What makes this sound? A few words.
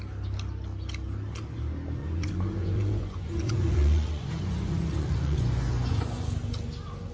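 vehicle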